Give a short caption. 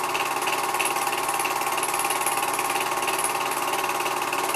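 Movie projector running with a steady mechanical whir that does not change.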